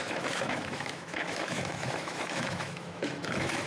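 Sheets of paper rustling and crinkling as hands fold and tuck them loosely over chicken in a steamer pot, a dense run of crackles.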